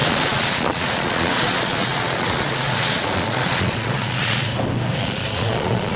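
K-13 motorboat running fast: a steady engine drone under rushing water and spray from the wake, with wind buffeting the microphone.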